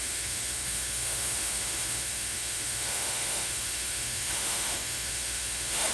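Steady sizzling hiss of cooking on the stovetop: diced chicken frying with onions, peppers and garlic in a pan beside a steaming pot of boiling pasta.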